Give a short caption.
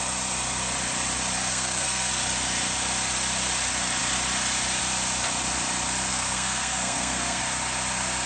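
Small gasoline engine running steadily at a constant speed.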